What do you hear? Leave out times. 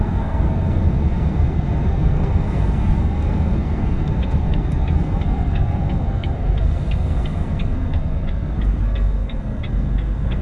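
Cab of a Mercedes-Benz Actros truck on the move: steady engine and road rumble.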